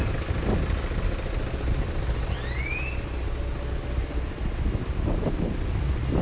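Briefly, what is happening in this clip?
Wind buffeting the camera microphone as a loud, steady low rumble, over the noise of street traffic passing alongside.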